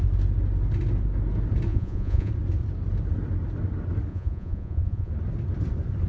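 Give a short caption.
Inside a moving London double-decker bus: a steady low rumble of engine and road.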